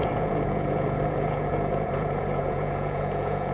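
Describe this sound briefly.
Yamaha YZF-R6 inline-four sport bike engine heard from the bike itself, held at high revs under a steady rush of wind.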